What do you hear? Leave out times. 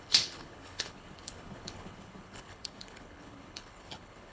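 Blue painter's tape being pulled off the roll and wrapped on by nitrile-gloved hands: scattered sharp ticks and crackles of the tape peeling and sticking.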